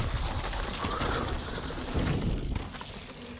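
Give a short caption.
Mountain bike riding down a rough dirt trail: tyre rumble, drivetrain and frame rattle, and wind on the microphone.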